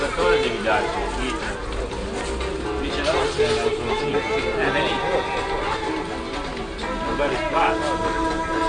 alassio, via giovanni batista, weekly market
atmosphere on the weekly market in the morning time
soundmap international: social ambiences/ listen to the people in & outdoor topographic field recordings
25 July, ~18:00